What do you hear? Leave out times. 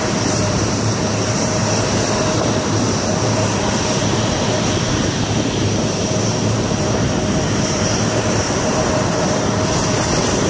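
A-10 Thunderbolt II's twin General Electric TF34 turbofans running at taxi power as the jet rolls toward the listener.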